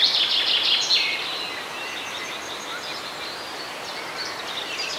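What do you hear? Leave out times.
Songbird singing.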